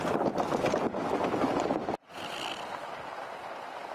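A vehicle driving over a bridge: loud tyre and road rumble with wind buffeting the outside-mounted microphone. It cuts off sharply about two seconds in, giving way to a quieter, steady vehicle hum.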